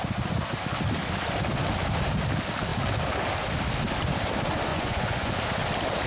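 Floodwater of a risen lake rushing and lapping around deck pilings and tree trunks: a steady wash with an irregular low rumble beneath it.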